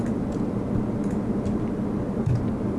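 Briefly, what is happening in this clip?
A few sparse clicks from a computer mouse and keyboard over quiet room tone.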